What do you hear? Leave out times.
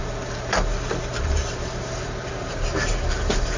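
Small handling noises from work on the cabinet's paper lining: scattered sharp clicks and taps.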